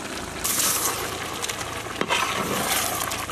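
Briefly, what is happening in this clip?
Chicken and tomatoes cooking in a large wide metal pan over a wood fire, sizzling and bubbling steadily while being stirred with a long ladle.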